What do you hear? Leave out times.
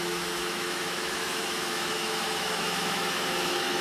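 iRobot Roomba e5 robot vacuum running on a wooden floor: a steady whirr from its suction motor and brushes.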